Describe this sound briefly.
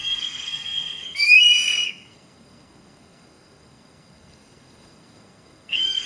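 Crested serpent eagles calling back and forth with high, loud whistled cries.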